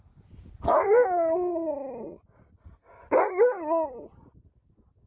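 Alaskan Malamute 'talking' back: two drawn-out vocal calls, the first about a second in, lasting about a second and a half and sliding down in pitch, the second shorter and wavering up and down.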